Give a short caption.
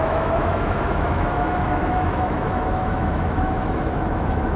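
Boeing 777-300ER's GE90 turbofan engines running as the jet taxis, heard as a steady rumble.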